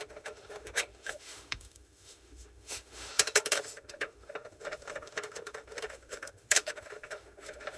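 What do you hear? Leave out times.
Socket ratchet clicking in quick runs as bolts are backed out of a snowblower's engine shroud, with knocks and rattles of the tool and metal parts in between.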